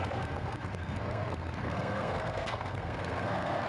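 Side-by-side UTV engine running at low revs as the machine crawls over a steel ramp obstacle, with a couple of short knocks.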